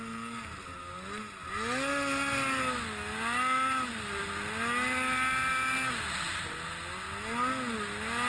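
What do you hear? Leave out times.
2009 Ski-Doo Summit 800's two-stroke twin engine running as the sled rides through snow, its pitch rising and falling with the throttle.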